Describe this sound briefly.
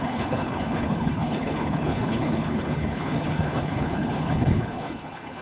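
Two coupled DR1AC diesel multiple units passing at close range: steady diesel engine running with wheels clicking over the rail joints.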